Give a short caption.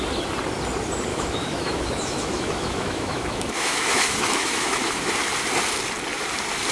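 Volcanic hot springs and fumaroles bubbling and hissing with steam.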